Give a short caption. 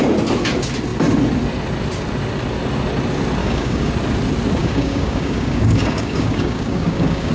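SANY 335 excavator's diesel engine running steadily as it digs soil and rock beside a dump truck.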